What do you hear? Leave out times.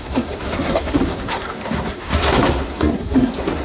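Domestic pigeons cooing in a loft, with scattered clicks, knocks and rustling.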